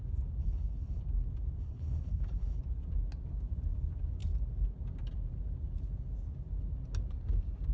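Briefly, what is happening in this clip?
Steady low rumble of a car driving slowly on a wet street, engine and tyre noise heard from inside the cabin, with a few faint light clicks.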